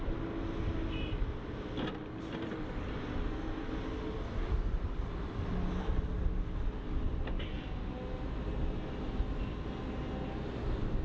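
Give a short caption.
Doosan DX225LC excavator's diesel engine running under load with hydraulic whine as it digs and swings, its pitch rising and falling with the work. Sharp clanks from the bucket and boom come several times.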